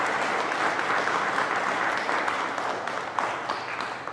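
A room full of people clapping: dense, steady applause that tapers off near the end.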